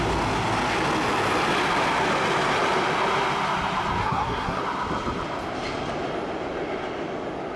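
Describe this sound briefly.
A freight train hauled by an ÖBB class 2070 diesel locomotive passing close by, its wheels running on the rails.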